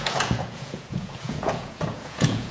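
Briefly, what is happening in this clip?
Footsteps on laminate flooring: scattered, irregular light knocks and clicks.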